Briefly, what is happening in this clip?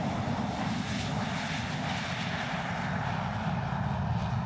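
Boeing 737-200 jet airliner on its takeoff roll at full thrust, its JT8D turbofan engines growing louder as it accelerates down the runway toward and past the listener.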